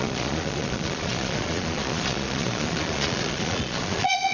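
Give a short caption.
A train's whistle sounds one long single-pitched blast.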